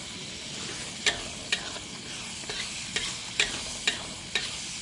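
Tomatoes sizzling in hot oil in a frying pan while a spatula stirs them, knocking and scraping against the pan about twice a second from about half a second in.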